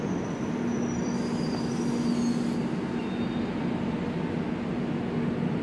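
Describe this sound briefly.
Metro train pulling into an underground station.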